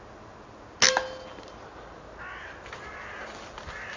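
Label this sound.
air rifle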